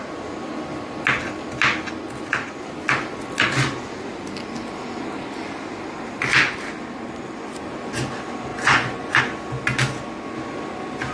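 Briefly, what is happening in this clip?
Kitchen knife chopping small onions on a wooden cutting board: sharp, irregular knocks of the blade striking the board, some in quick pairs.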